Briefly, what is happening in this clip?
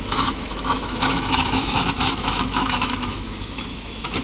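Caterpillar hydraulic excavator's diesel engine running steadily under load while it digs, with occasional knocks.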